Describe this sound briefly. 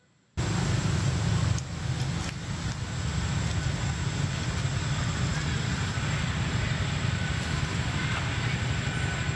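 Wind buffeting the camera microphone.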